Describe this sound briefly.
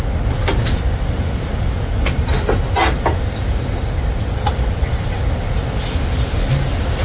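A kitchen knife slicing tomatoes on a cutting board, giving a few scattered taps and clicks, over a steady low rumble.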